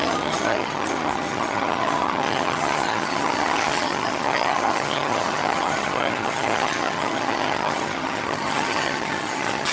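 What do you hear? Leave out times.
Docklands Light Railway B2007 Stock train running, heard from inside the car, with a steady rumble of wheels on rail and a whine that slowly falls in pitch.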